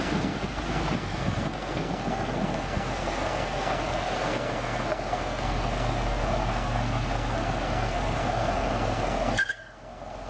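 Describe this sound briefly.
Water hissing from the spray heads of a 2000 International 4900 water truck onto gravel.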